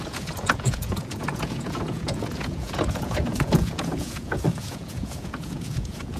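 Draft mare's hooves clip-clopping at a walk on a soft dirt track as she pulls a cart, with scattered clicks and rattles from the harness chains and cart.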